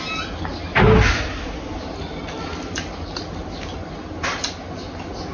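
A single loud thump about half a second in, then a few faint clicks.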